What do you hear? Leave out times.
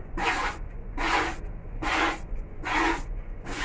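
Cow being milked by hand.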